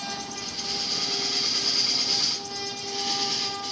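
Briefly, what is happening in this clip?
Wood lathe running with a steady motor hum as a hand-held chisel cuts a spinning wooden log.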